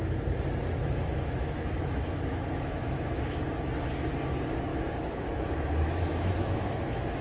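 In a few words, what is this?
train engine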